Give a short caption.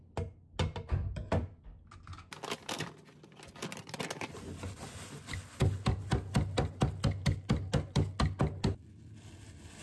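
Salad being made in a wooden bowl.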